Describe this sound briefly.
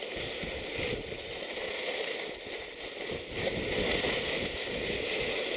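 Wind buffeting the camera microphone, with skis hissing and scraping over packed snow on a downhill run.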